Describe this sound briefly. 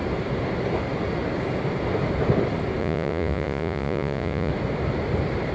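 Steady rumble of wheels on rail inside a Washington Metro 7000-series railcar running at speed.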